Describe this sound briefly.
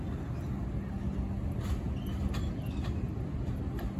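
New York City subway train on the 2/5 line running through the station: a steady low rumble with a held hum.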